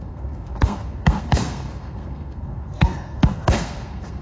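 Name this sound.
boxing gloves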